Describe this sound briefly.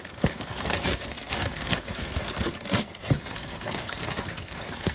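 A cardboard Priority Mail shipping box being handled and unpacked: continuous crinkling and rustling with many scattered light knocks and taps.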